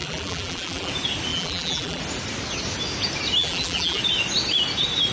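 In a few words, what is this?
songbird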